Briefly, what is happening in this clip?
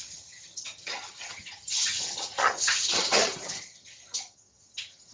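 Wooden rolling pin rolling and knocking on a rolling board, a run of irregular clacks and scrapes as a methi paratha is rolled out.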